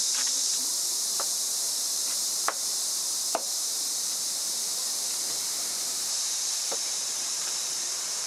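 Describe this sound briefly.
Scattered sharp knife taps on a cutting board as fruit is cut, over a steady high hiss.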